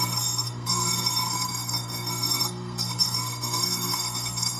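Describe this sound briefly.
A bench grinder's motor hums steadily while an abrasive dressing stick is pressed against its spinning pink grinding wheel, giving a shrill, high grinding hiss.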